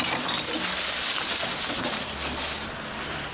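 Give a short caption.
Lumps of charcoal clattering and crackling in a metal grill box.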